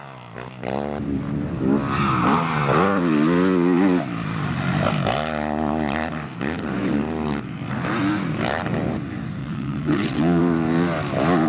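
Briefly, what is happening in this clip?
Yamaha YZ450F single-cylinder four-stroke motocross bike revving hard and falling back again and again as the rider works the throttle and shifts around the track, its pitch repeatedly climbing and dropping.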